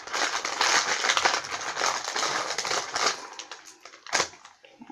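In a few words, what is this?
plastic bag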